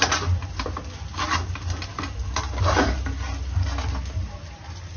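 Dried tongue sole fish frying in shallow oil in a pan, the oil sizzling, with metal tongs clicking and scraping against the pan several times as the pieces are turned. A steady low hum runs underneath.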